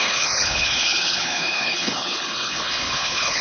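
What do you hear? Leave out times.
Hecht 745 electric tiller running under load: its electric motor and worm-gear drive give a steady high whine while the tines churn through the soil.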